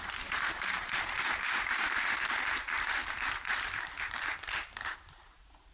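Audience applauding after a spoken tribute. The clapping dies away about five seconds in.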